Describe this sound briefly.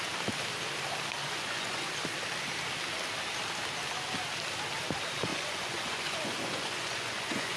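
Steady rain hissing on foliage and stone, with a few sharp ticks of drops or taps.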